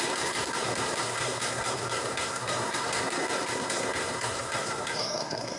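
Singer 16-188 walking-foot industrial sewing machine stitching slowly through denim and Naugahyde at about five stitches a second, its speed held back by hand on the hand wheel. The stitching stops about five seconds in, leaving a steady high-pitched whine.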